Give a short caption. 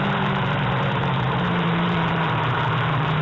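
Racing sidecar outfit's engine heard onboard, running steadily at part throttle with its pitch slowly falling, under heavy wind rush: the outfit easing off after the race is red-flagged.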